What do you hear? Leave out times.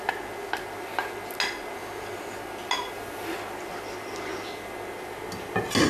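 Wooden spatula scraping and tapping against a ceramic bowl and the cooking pan as mango pulp is scraped into a pudding: a string of separate sharp clicks.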